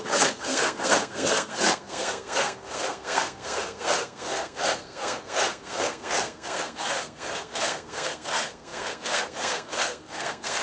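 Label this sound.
hand saw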